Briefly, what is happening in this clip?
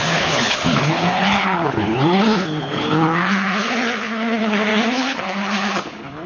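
2017 World Rally Car engines, 1.6-litre turbocharged four-cylinders, revving hard as several cars pass in turn on gravel stages. Their pitch rises and drops sharply again and again with each gear change and lift.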